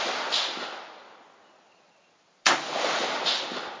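A 5.56 mm AR-15 rifle with a 16-inch heavy barrel firing slow, aimed single shots. The echo of a shot fired just before dies away, and another sharp shot cracks about two and a half seconds in. Each shot trails a long echo with a distinct second echo under a second after it.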